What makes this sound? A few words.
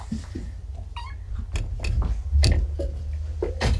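kitten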